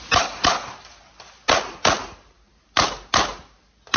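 Pistol-caliber carbine firing double taps: three quick pairs of shots about a third of a second apart, a new pair every second and a bit, then the first shot of a fourth pair near the end.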